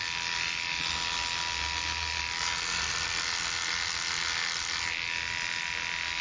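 Cordless dog grooming clipper running steadily, clipping out a matted patch of hair behind a dog's ear; its tone shifts a couple of times as it works, and it switches off near the end.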